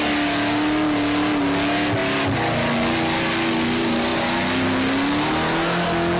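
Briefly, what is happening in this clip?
Ford XF Falcon ute's 351 V8 held at high revs through a burnout, the engine note wavering up and down over the noise of the spinning rear tyres.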